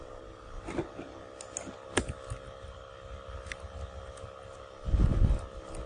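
Scattered computer keyboard and mouse clicks over a steady low hum, with a brief low rumble about five seconds in.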